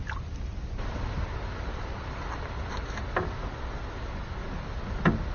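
The fading end of a splash as something hits the river's surface at the very start, then a quiet, steady low rumble with a few light knocks, about three and five seconds in.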